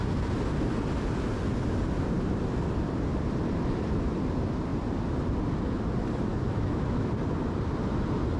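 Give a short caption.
Ocean surf breaking and washing over rocks: a steady, continuous rush of waves.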